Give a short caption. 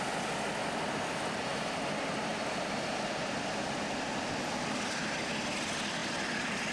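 Class 47 diesel locomotive's Sulzer twelve-cylinder engine running steadily.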